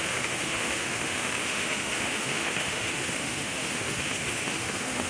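Heavy rain falling in a steady, dense hiss.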